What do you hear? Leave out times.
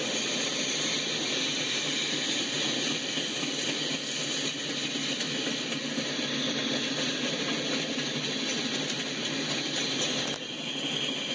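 Freight cars (boxcars and covered hoppers) rolling past on the rails with a steady, continuous rumble and rattle of wheels. The sound comes from a live railcam stream playing on a screen.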